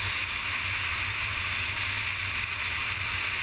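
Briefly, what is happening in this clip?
Kawasaki ZX-6R motorcycle at freeway speed: a steady rush of wind and road noise, with the inline-four engine running under it.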